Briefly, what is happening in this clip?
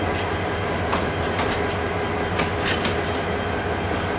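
Passenger train coaches rolling past close by: a steady rumble of wheels on rail, broken by irregular sharp clacks as the wheels cross the rail joints, with a steady tone running underneath.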